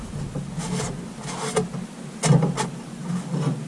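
Hamburger buns rubbing and scraping in a nonstick frying pan as they are turned by hand, and the pan shifting on a portable gas stove's grate, with several short light knocks and clatters. The loudest knock comes about two and a half seconds in.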